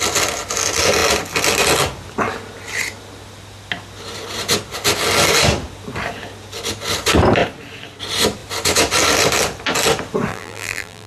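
Hand-pushed wood chisel paring thin shavings from a wooden block, in several strokes. Each stroke is a dry scraping rasp, and short pauses separate them.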